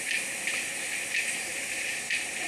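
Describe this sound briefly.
Rainforest ambience dominated by a steady high-pitched insect chorus.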